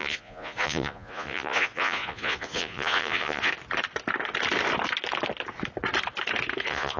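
Plastic poly mailer bag crinkling as it is slit with a utility knife and then pulled open by hand: a dense, continuous crackle of many small clicks.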